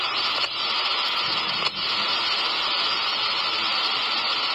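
Radio static from an amateur-radio scanner feed: a loud hiss that cuts in suddenly and holds steady for about six seconds, with a faint steady tone running through it.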